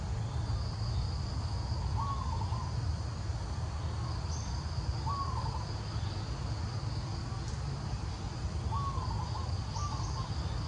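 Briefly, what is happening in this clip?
Outdoor daytime insect chorus.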